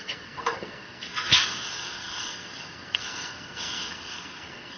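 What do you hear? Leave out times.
Pliers clanking against a steel rod clamped in a bench vise.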